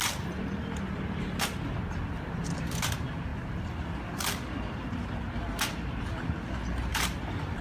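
Honour-guard rifle drill: crisp smacks of hands striking rifles as the guards move them between positions in unison, one about every second and a half, over a low steady background murmur.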